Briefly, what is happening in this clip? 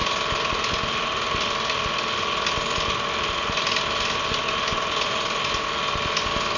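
Home movie film projector running: a steady whine under a fast, even mechanical clatter from the film-advance mechanism.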